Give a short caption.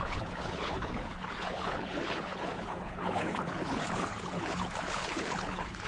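Feet wading through shallow water in quick, uneven splashes, with wind on the microphone.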